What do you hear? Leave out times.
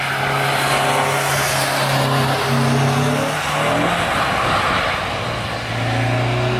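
Cars at speed on a racetrack, one clip after another: engines revving up through the gears, the pitch climbing and dropping at each shift. Tyres squeal and skid as cars slide through corners, with tyre spray hissing on the wet track in parts.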